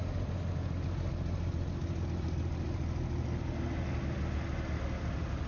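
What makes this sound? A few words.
vehicle engines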